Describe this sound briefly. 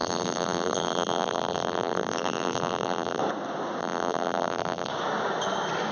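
Table tennis balls clicking off tables and paddles from many tables around a sports hall, a dense patter over a steady haze of hall noise.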